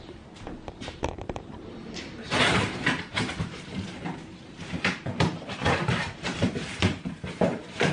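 A cardboard shipping box being cut open with a knife: a longer tearing sound about two and a half seconds in as the blade runs through the packing tape, then a quick run of knocks and rustles as the cardboard flaps are handled.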